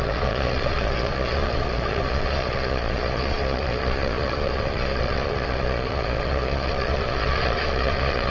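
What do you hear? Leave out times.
Steady low rumble and hum of a large container ship's engines and onboard machinery as it passes close by, with faint steady tones over the rumble and no change in level.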